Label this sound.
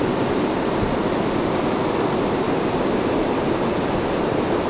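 rushing noise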